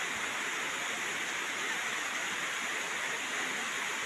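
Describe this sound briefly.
Waterfall pouring into a shallow pool: a steady, unbroken rush of falling water.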